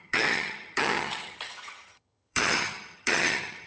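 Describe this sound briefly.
Forged mason's hammer striking a stone block on a wooden stump, chipping it down.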